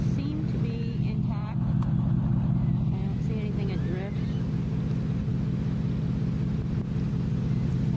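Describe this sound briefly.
A vehicle's engine idling with a steady, even hum. A few brief, higher wavering sounds come over it now and then.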